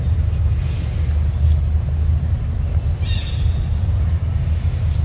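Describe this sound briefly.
Forest ambience.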